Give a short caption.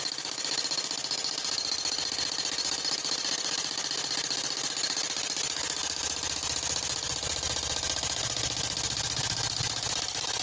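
Corded electric demolition hammer chiseling into rock, a steady rapid hammering.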